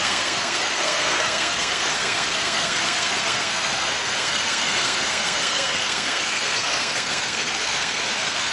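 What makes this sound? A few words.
firecrackers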